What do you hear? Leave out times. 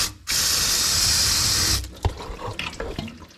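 Aerosol brake cleaner sprayed onto an engine block in four short bursts.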